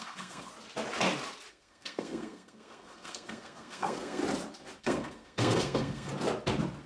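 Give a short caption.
Cardboard shipping box being opened by hand, its flaps pulled open and a shoebox lifted out past the plastic packing, in a string of rustles and scrapes.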